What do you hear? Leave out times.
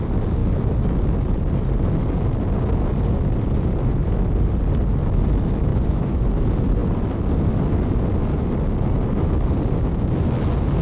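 Steady rush of wind and road noise from a Hero XPulse 200 motorcycle riding at speed, the wind buffeting the microphone.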